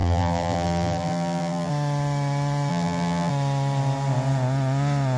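50cc Husqvarna 445 two-stroke chainsaw with a ripping chain, mounted in an Alaskan mill, revving up quickly to full throttle and then running steadily at high speed as it rips lengthwise through a log, its pitch wavering slightly under load from about four seconds in.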